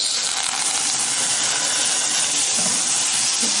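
A pat of butter sizzling steadily as it melts and foams in a hot stainless steel frying pan.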